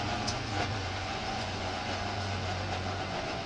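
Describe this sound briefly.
Opel Ascona rally car's engine heard from inside the cabin.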